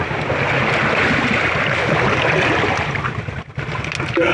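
Stream water running over rocks, a steady rushing sound. Near the end the sound cuts in and out, and two sharp clicks are heard.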